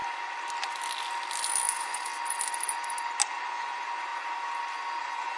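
Spatula scraping and clicking against a nonstick skillet while scooping out mashed potatoes, a scatter of short scrapes ending in one sharp tap about three seconds in, over a steady faint hiss.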